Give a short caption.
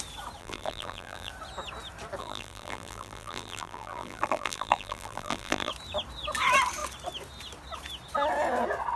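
A flock of chickens clucking as they peck at fresh greens.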